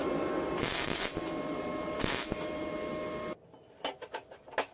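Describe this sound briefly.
Wire-feed (MIG) welder tacking a bolt onto steel: four or five short bursts of arc crackle over the machine's steady hum.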